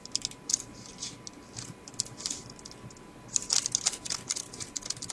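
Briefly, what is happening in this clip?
Pleated paper cupcake liner and a piece of kraft paper crinkling and rustling as they are handled and folded by hand.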